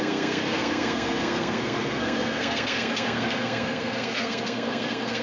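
A steady mechanical drone of a running engine or machine, holding an even pitch throughout, with a few faint light clicks in the middle.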